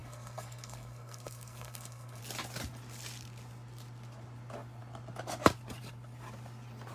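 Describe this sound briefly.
Cardboard trading-card box being handled and opened.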